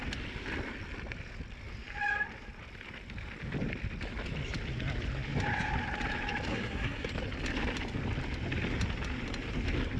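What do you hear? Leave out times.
Giant Trance 3 mountain bike descending a rough downhill trail: tyres skidding and crunching over loose dirt and rocks, the bike rattling and knocking over bumps, wind rushing on the microphone. Several short squeals from the disc brakes as the rider brakes.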